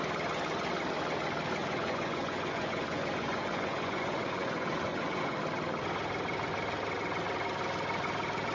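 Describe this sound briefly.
An engine running steadily at idle with a knocking beat, the sound of a tractor-style diesel.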